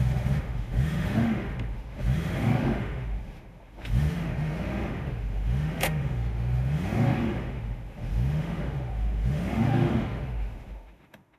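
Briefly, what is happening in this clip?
Mercedes-Benz 450SL's 4.5-litre V8 on a cold start with its auxiliary air valve blocked off: the revs rise and fall over and over as the throttle is blipped to keep it running.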